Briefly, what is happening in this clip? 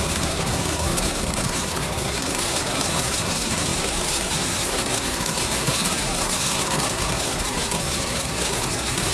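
Rain falling on a car's windscreen and body, mixed with steady tyre and road noise from the car driving on a wet highway, heard from inside the cabin. An even hiss over a low rumble that swells and fades.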